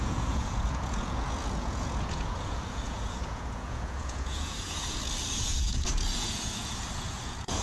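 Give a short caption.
A BMX bike rolling on asphalt, with tyre noise and wind rumbling on the microphone.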